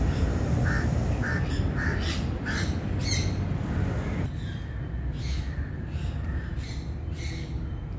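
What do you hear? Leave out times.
Birds calling, short harsh calls repeated many times at irregular intervals.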